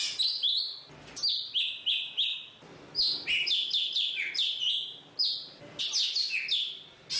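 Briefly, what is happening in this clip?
Golden-fronted leafbird singing to call its flock: a fast, varied stream of high chirps and whistles in short phrases, one after another with brief pauses between them.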